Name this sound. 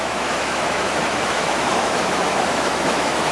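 ocean waves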